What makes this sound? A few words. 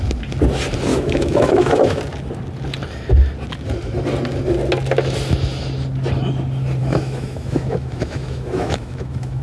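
plastic tank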